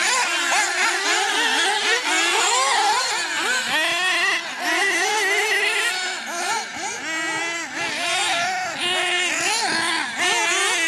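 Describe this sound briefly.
Several radio-controlled nitro buggies and truggies racing, their small glow-fuel engines revving up and down and overlapping in a continuous high-pitched buzz.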